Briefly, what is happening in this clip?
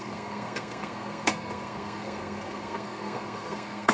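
Small sharp clicks and taps of brass clock-movement parts being handled and fitted together, over a steady background hum.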